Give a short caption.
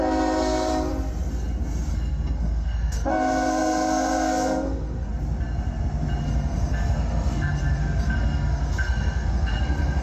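CSX freight locomotive air horn sounding three blasts as the train approaches a grade crossing, the last blast the longest, over steady low rumble and the ringing of the crossing-signal bell.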